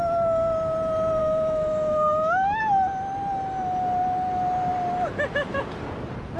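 A dog howling: one long, nearly steady howl lasting about five seconds, then a few short yelping cries near the end.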